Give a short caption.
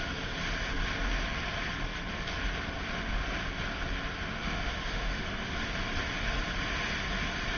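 Snowmobile riding at a steady speed: engine and track running steadily at an even level, with wind noise on the machine-mounted microphone.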